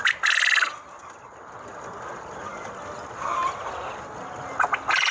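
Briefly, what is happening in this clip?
A pen of Japanese quail chattering.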